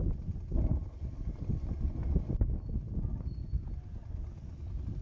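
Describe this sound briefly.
A bicycle riding over a wooden plank bridge: a continuous low rumble, with the tyres knocking and rattling over the loose planks.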